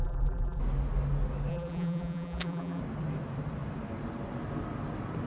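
Low engine hum of a motor vehicle, steady at first and slowly fading away, over a low rumble. A single sharp click about two and a half seconds in.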